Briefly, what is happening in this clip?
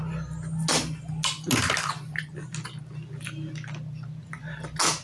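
Eating sounds from a bowl of spicy-sauced freshwater snails (tutut): snail meat being sucked and slurped from the shells, with a string of sharp separate clicks and pops. A steady low hum runs underneath.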